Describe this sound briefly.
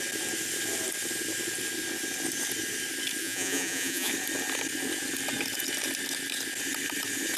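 Light clicks and knocks of computer hardware being handled and fitted into a NAS enclosure, over a steady hiss with a faint constant hum.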